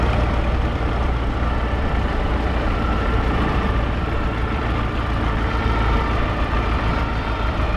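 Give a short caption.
Vintage tractor engines running as the tractors drive slowly past in a procession.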